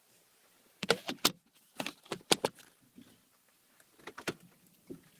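Handling noise: a series of sharp clicks and knocks in quick clusters, from about a second in until near the end, with near quiet between.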